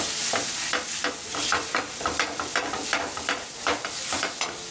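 Silicone spatula stirring and scraping a thick, lumpy butter-and-flour roux with a little milk around a hot non-stick pan: a quick, uneven run of scrapes and taps over a sizzle. It is the stage of working milk into the browned roux so no lumps form.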